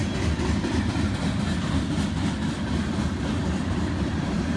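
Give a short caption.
Freight cars of a mixed freight train rolling past: a steady rumble of steel wheels on rail, with scattered clicks over the joints and faint thin high squealing tones from the wheels.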